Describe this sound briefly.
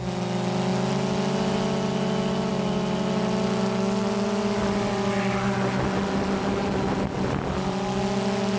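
Electric motor and propeller whine of an FPV model aircraft, picked up by its onboard camera.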